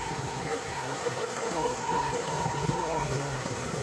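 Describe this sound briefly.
Portable band sawmill running, its engine and band blade making a steady whine and drone.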